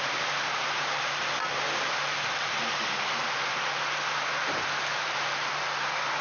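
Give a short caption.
Sliced mushrooms and vegetables sizzling steadily in an oiled frying pan over a gas flame.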